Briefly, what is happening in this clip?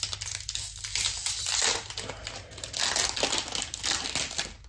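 Foil trading-card booster pack wrapper crinkling and tearing, as a pack is opened by hand.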